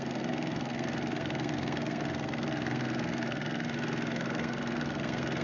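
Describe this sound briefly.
Single-cylinder diesel engine of a Kubota two-wheel walking tractor running steadily under load as it pulls a loaded trailer through mud.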